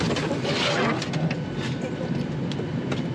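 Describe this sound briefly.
Airliner cabin with a steady low hum. Passengers handling bags at the overhead bins make scattered clicks and knocks.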